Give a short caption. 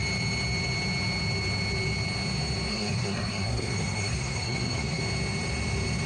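CNC lathe with a live-tool ball end mill cutting a pattern into a small metal pen slider under coolant. It makes a steady high whine over a low rumble that holds without change.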